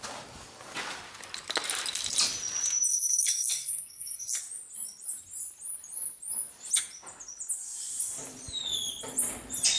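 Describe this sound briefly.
Emperor tamarins calling: many quick, high-pitched chirps and twitters, and a few long, thin whistles.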